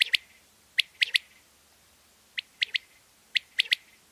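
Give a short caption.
Common quail calling.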